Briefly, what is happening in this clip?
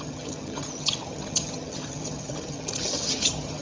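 Close-miked eating: a person chewing rice mixed by hand, with many irregular sharp wet clicks and smacks.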